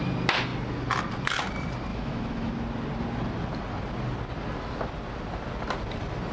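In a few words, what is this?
background noise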